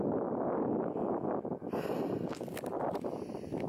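Wind buffeting the camera's microphone: a loud, steady rush of noise with a few brief crackles in the second half.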